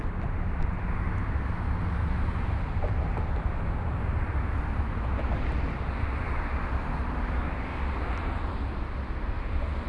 Traffic Sound, Walking on the bridge, Sunny mild weather
Please turn up the volume
Binaural recordings, Zoom H4n+ Soundman OKM II
Taipei City, Zhongshan District, 大直橋(明水路), 16 February 2014